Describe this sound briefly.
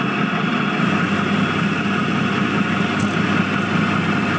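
Self-built 1/8-scale RC airport crash tender model running steadily while its roof foam-and-water monitor sprays a long jet of water.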